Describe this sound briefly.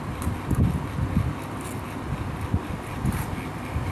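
Scissors snipping now and then at a fabric bag lining and its threads, amid scattered clicks, scrapes and rustles of hands handling a crocheted bag.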